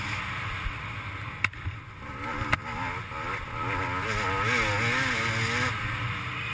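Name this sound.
dirt bike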